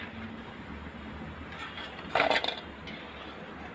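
Metal slotted spoon clinking against a metal kadhai and a steel bowl as fried masoor dal pakoras are lifted from the oil and tipped out, with a short burst of clattering about halfway through, over a steady hiss of oil frying.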